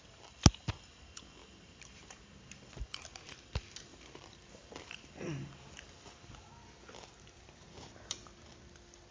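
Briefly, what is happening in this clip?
Spoons and forks clinking and scraping on plates, with chewing, in irregular short clicks as two people eat rice and grilled pork.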